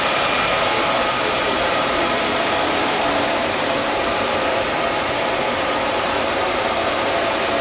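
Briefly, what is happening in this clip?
Steady fan noise from rack-mounted network equipment in a lab equipment room: an even hiss with several constant whining tones over it, unchanging throughout.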